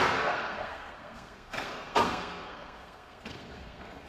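Squash ball hits in a rally, sharp strikes that echo around the court: a loud one at the start, two close together about two seconds in, and a fainter one near the end.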